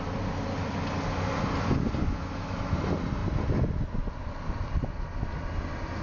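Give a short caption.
Farm machinery running steadily: the tractor's diesel engine driving a John Deere 7721 pull-type combine. Wind gusts buffet the microphone throughout.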